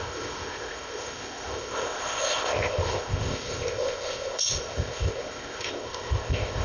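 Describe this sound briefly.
Metal hand tools clinking and knocking against each other and against engine parts.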